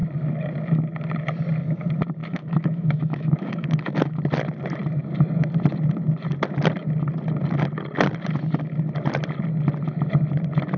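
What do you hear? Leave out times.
Mountain bike riding fast down a dirt singletrack, heard from a camera mounted on the bike or rider: a steady rush of tyres and air, broken by frequent irregular rattles and clacks of the chain and frame over bumps and roots.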